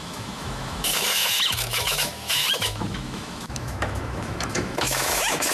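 Pneumatic impact wrench firing in three short bursts, each with a rising whine, as it spins off the shock absorber's mounting bolt and top-mount nuts.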